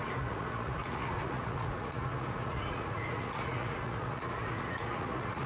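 Computer mouse clicking faintly about eight times at irregular intervals, over a steady low hum.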